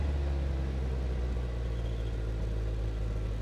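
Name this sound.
truck exhaust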